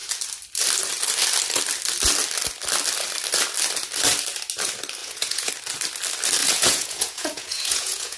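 Thin plastic sachets of diamond-painting resin drills crinkling as they are handled, with a few sharp clicks mixed in.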